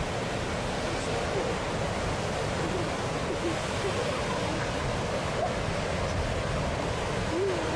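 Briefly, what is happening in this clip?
Wind blowing on the microphone over the steady wash of ocean surf breaking on a reef.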